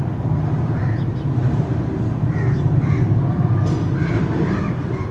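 Short bird calls repeating every half second to a second, over a steady low hum.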